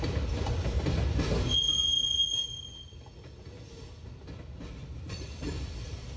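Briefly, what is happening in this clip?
Freight train rolling past with a steady low rumble of wheels and cars, and clicking of wheels on the rails.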